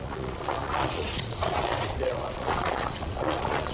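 Footsteps walking over a dirt floor strewn with debris, irregular steps about two a second, with faint voices in the background.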